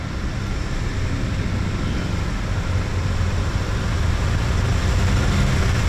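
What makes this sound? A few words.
motorcycle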